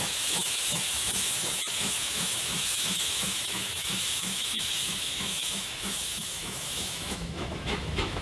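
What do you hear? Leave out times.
Steam locomotive 45596 Bahamas, an LMS Jubilee class 4-6-0, pulling away with its cylinder drain cocks hissing over a regular beat of exhaust.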